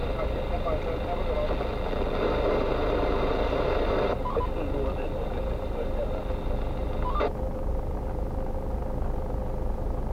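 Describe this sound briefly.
Steady low hum of a car idling, heard from inside the cabin.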